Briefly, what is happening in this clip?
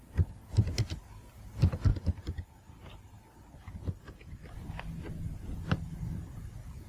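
Typing on a computer keyboard.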